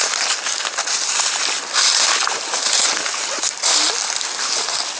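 Irregular rustling and crackling of dry grass and brush as someone walks through it, coming in uneven bursts.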